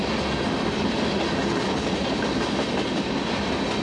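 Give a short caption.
Coal train hopper cars rolling past close by: steel wheels running on the rails in a steady, unbroken rumble, with faint steady ringing tones over it.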